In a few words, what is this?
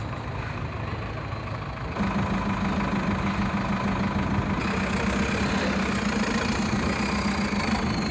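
truck engine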